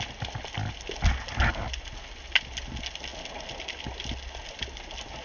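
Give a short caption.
Underwater ambience heard through a camera's housing: a steady hiss with scattered small clicks, and a few low rushing surges of water moving past the housing.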